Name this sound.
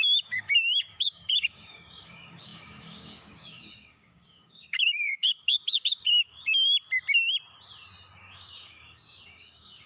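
magpie-robin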